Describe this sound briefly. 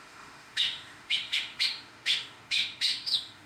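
Young brown-throated sunbird giving short, sharp chirps in quick runs throughout.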